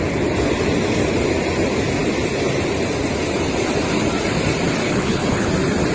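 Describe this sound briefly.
Small waves washing onto a cobble beach.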